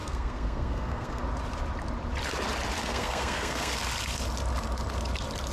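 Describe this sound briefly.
Wind buffeting the microphone as a steady low rumble.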